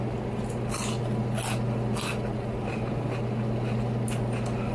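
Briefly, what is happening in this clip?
Close-up chewing and mouth sounds of a person eating chili cheese fries.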